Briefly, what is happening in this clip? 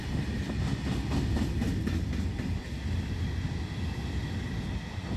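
An ET22 electric locomotive hauling a freight train.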